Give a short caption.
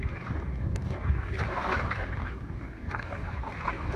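Wind buffeting the microphone over shallow, choppy saltwater lapping and sloshing around a wading angler, with small splashes as a fish is held in the water to revive it.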